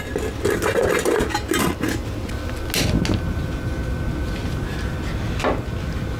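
A metal pot of wild rice and water clattering as it is set on a gas stove, with a sharp click about two and a half seconds in. The pot's lid clatters on near the end.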